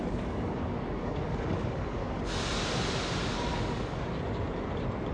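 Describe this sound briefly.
Sentinel steam waggon standing in steam, its vertical boiler giving a steady rumble and hiss.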